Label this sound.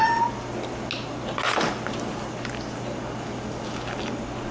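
cat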